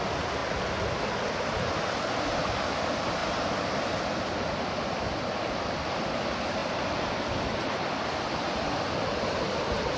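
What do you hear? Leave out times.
Steady rush of water washing along a rocky shore, an even hiss that holds at one level.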